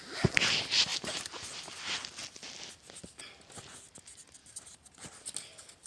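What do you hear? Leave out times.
Paper being handled and folded by hand: scattered rustles, crinkles and small clicks.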